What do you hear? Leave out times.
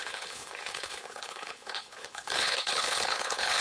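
Fast-forwarded workshop handwork on a fiberglass layup: quick clicking snips of scissors cutting chopped-strand fiberglass mat.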